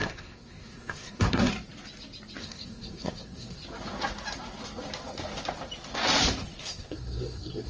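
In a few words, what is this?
bamboo, bird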